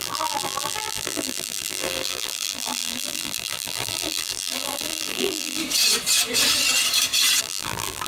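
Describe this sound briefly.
A utensil stirring and scraping in a pan of sausage gravy.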